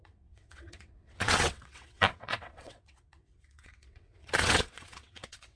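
Tarot cards being shuffled and handled: two short papery shuffling bursts, about one and a half seconds in and again near five seconds, with a sharp card snap and a few lighter clicks between.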